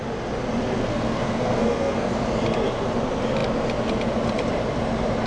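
Steady mechanical hum and whir of a claw machine as its claw is steered across the cabinet, with a few faint clicks partway through.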